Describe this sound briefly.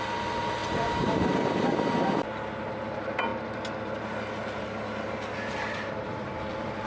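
Borewell drilling rig's engine running steadily.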